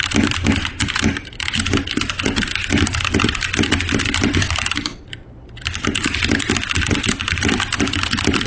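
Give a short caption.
Fast, continuous typing on a Blitzwolf BW-KB1 60% mechanical keyboard with red linear switches.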